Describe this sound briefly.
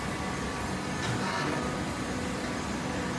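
TCM fully automatic horizontal baler running: a steady hydraulic hum with a thin whine, broken by a few sharp metal clanks.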